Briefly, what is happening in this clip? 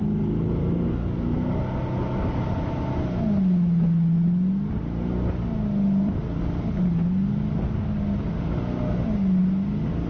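Jet boat engine running at speed.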